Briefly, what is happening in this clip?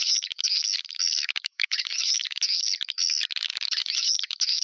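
Swiftlet call recording used as a lure sound for swiftlet houses: a loud, unbroken stream of rapid, high-pitched chirps and twitters.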